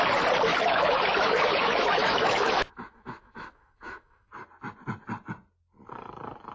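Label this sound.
gorilla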